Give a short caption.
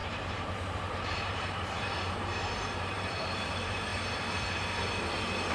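DB double-deck regional push-pull train rolling slowly in over the station tracks with a steady low rumble that grows louder.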